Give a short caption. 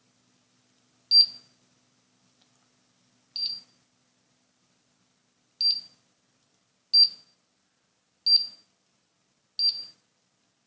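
Escornabot robot running a programmed sequence of moves.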